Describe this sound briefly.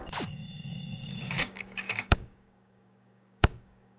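A few short clusters of sharp clicks.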